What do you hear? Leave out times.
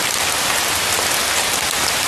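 Steady rain falling: a constant even hiss with many small sharp drop hits scattered through it.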